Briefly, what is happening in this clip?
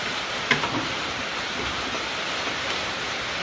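Light clicks and taps of hand work on the brake booster mounting brackets at a car's firewall.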